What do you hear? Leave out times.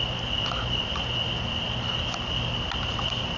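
Steady high-pitched chorus of crickets trilling without a break. A few short sharp clicks and taps are scattered through it.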